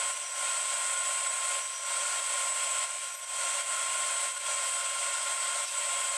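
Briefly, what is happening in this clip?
A table saw blade runs and cuts across the ends of wooden door-frame rails to form tongue-and-groove joinery, with steady blade tones under the noise of the cut.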